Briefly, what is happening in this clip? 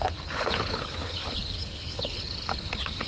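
Insects trilling in a steady, rapidly pulsing high chorus, with scattered sharp crackles and clicks from a lioness biting and pawing a plastic bottle.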